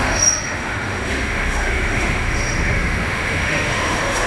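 Street ambience: steady traffic noise with a low rumble underneath.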